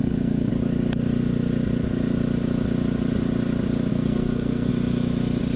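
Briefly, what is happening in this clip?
Concrete mixer truck's diesel engine running steadily as it discharges concrete down its chute, with a constant low throb.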